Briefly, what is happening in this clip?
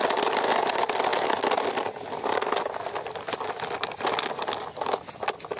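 Truck engine sound running steadily, with scattered clicks and a few brief dips.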